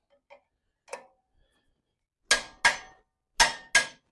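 Sharp metal-on-metal clanks, each ringing briefly: a faint one about a second in, then two quick pairs of strikes, one near the middle and one toward the end, as steel tractor implement parts are struck while a cultivator disc is fitted.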